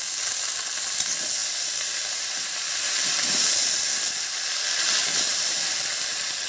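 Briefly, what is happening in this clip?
Freshly added bottle gourd leaves and stems sizzling loudly in hot mustard oil in a kadai, giving off steam. They are turned over now and then, with a few short stirring scrapes.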